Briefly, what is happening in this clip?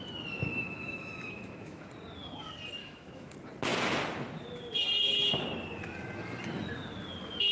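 Firecrackers going off.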